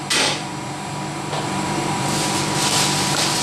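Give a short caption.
Pots and pans being handled on a kitchen hob.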